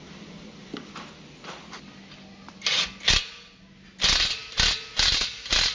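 Cordless impact wrench driving in the bolts that fasten a steel spare-tyre hanger to a towing bumper, in short bursts: two about two and a half seconds in, then five more in quick succession. A few light metal clinks come before them.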